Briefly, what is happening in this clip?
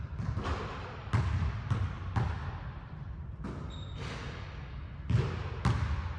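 A basketball bouncing and thudding on a hardwood gym court, with its impacts off the rim and backboard during shooting, echoing in the large hall. Short high sneaker squeaks come in between the bounces.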